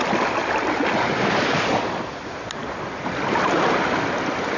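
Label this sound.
sea waves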